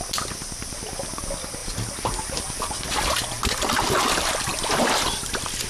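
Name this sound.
water splashing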